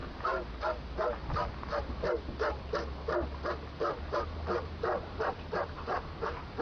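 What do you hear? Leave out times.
Hand milking of a camel.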